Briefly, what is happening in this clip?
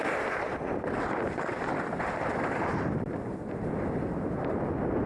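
Skis sliding over packed snow, mixed with wind rushing over a helmet-mounted camera's microphone.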